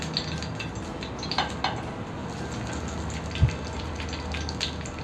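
Oil sizzling softly around rolled colocasia-leaf alu vadi shallow-frying on a flat iron tava over a low flame, with scattered small pops and crackles. A soft thump about two-thirds of the way through as a second roll is set down in the oil.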